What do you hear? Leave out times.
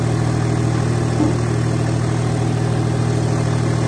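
Massey Ferguson GC1723E compact tractor's three-cylinder diesel engine running at a steady, even speed while the loader holds the man-lift basket raised.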